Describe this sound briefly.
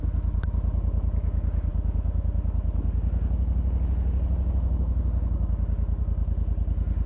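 Jon boat's outboard motor running steadily, a fast even putter.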